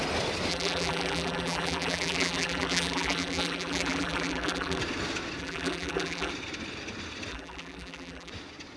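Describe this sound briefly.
CFR class 60 (060-DA) Electroputere LDE2100 Sulzer-engined diesel-electric locomotive driving past: its engine grows steadily louder as it approaches.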